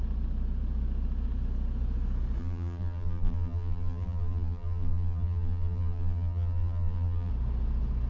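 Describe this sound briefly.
Semi-truck's diesel engine running steadily, a low even drone heard from inside the cab.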